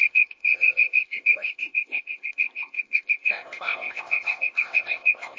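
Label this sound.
grasshopper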